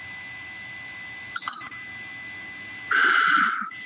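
Steady hum and hiss of a video-call audio line with a constant high-pitched tone, broken by a couple of faint clicks about one and a half seconds in and a short, louder burst of sound about three seconds in that cuts off suddenly.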